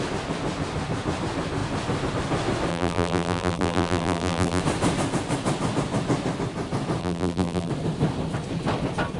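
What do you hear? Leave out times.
Reading & Northern 425 steam locomotive working hard while climbing, with a loud, rapid exhaust beat.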